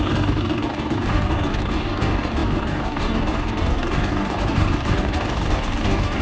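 2022 Husqvarna TE300i's single-cylinder two-stroke engine idling steadily.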